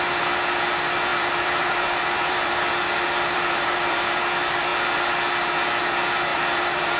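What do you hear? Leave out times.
Refrigeration vacuum pump running steadily while evacuating an HVAC system: an even, unbroken hiss with a constant tone underneath.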